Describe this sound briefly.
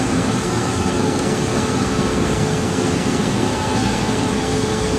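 Taiwan Railways train at a station platform, a steady hum with a few faint held whining tones.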